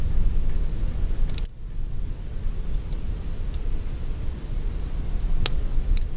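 Wind blowing across the microphone in uneven gusts, heavy in the low end, with a handful of sharp ticks from raindrops scattered through it. The wind noise cuts out abruptly for a moment just under two seconds in.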